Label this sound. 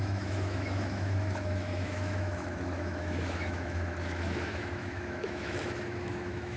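motorboat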